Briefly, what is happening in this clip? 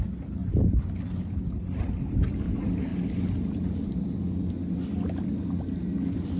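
Wind and water rushing past a small outrigger sailboat under way, with a steady low hum running underneath.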